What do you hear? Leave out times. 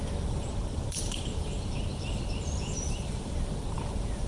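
Outdoor ambience with a steady low rumble, over which a bird repeats short chirps in quick runs of several notes.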